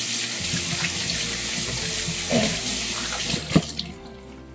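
Bathroom sink tap running, water pouring steadily into the basin, then shut off about three and a half seconds in, followed by a single sharp knock.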